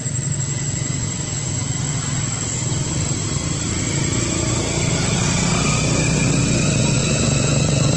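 A motor vehicle engine runs steadily and grows louder from about halfway through.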